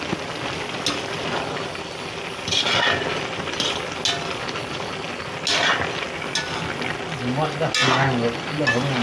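Beef frying in a steel kadai, sizzling steadily while a metal spoon stirs it, with about half a dozen sharp clinks and scrapes of the spoon against the pan.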